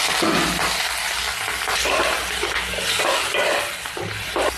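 Chopped onion, ginger, garlic, green chillies and tomato sizzling in hot oil in a nonstick kadai. A wooden spatula stirs them, with scattered scrapes and knocks against the pan.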